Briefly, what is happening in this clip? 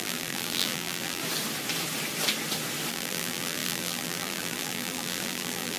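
Steady rain falling, a constant hiss with scattered sharp ticks of drops.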